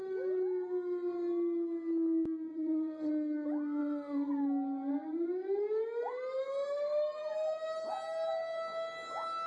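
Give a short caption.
A small terrier puppy howls along with an outdoor warning siren.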